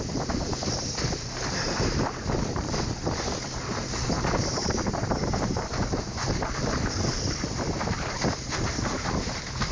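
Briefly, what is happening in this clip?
Loud, steady wind buffeting the microphone of a water skier's action camera, mixed with rushing water and spray from skiing at speed through a boat's wake.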